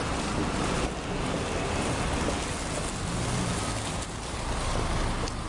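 Steady rushing noise of wind on a handheld camera's microphone during a walk along a street, with a car's engine close by in the middle.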